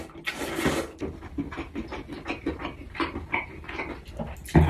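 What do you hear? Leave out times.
Close-miked eating sounds: cold spicy bibim-myeon noodles and thin-sliced pork belly being slurped and chewed.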